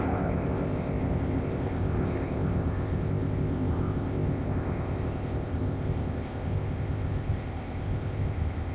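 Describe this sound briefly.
Two low-flying helicopters, one a highway patrol helicopter, flying past with a steady rotor and engine drone.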